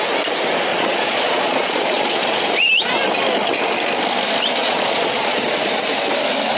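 Competition off-road 4x4 crawling slowly past at close range on dry dirt, a steady noisy rush of tyres and vehicle. A short, high rising squeak stands out about two and a half seconds in.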